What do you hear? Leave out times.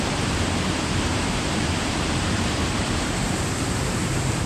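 Scaleber Force waterfall in spate after heavy rain, Black Gill Beck pouring over the falls: a steady, loud rush of water heard close up.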